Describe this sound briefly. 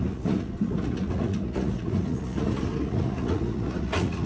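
A moving New Jersey Transit double-deck passenger train heard from the vestibule between two cars: a steady loud rumble of the running train.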